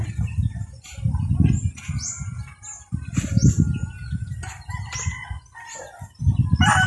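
A rooster crows once, about six and a half seconds in, over gusts of wind buffeting the microphone.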